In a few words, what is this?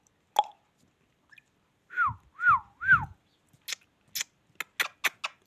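parrot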